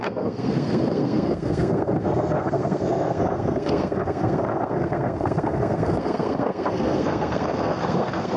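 Sea surf washing onto the beach, with wind buffeting the microphone in a steady rush.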